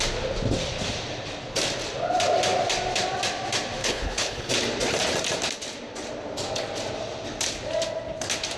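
Airsoft guns firing in several bursts of rapid snapping shots, with pauses between them.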